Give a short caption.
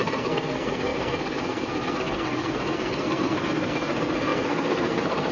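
Steam traction engines working hard under a heavy haulage load: a steady run of exhaust beats with steam hissing.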